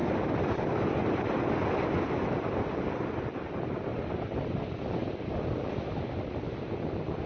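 Ocean surf breaking and washing up the sand, with wind buffeting the microphone. The wash swells about half a second in and eases off a couple of seconds later.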